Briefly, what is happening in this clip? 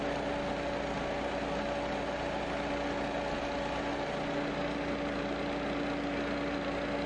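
Petrol-engined positive-pressure ventilation fan running steadily at constant speed, an even engine hum with no change in pitch or level.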